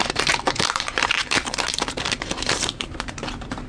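Foil wrapper of a Pokémon booster pack crinkling and tearing as it is pulled open by hand, a dense run of crackles that dies away about three seconds in.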